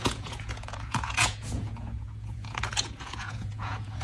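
Clear vinyl snap-button cash envelope being handled at a desk: faint plastic crinkling and rustling, with a few louder crinkles.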